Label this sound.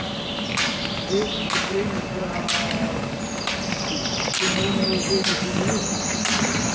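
ski poles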